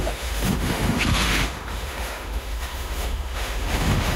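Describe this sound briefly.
Rustling and handling noises.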